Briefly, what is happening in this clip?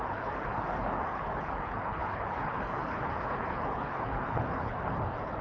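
Steady, even roar of traffic mixed with wind noise on the microphone, with no distinct events.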